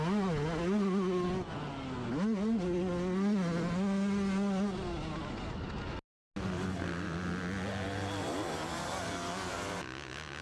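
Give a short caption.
Yamaha YZ125 two-stroke dirt bike engine revving up and down hard under the rider, heard close from the bike.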